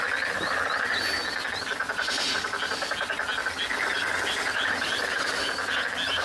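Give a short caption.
A chorus of many frogs calling from a rice paddy: a dense, rapid rattling of overlapping croaks.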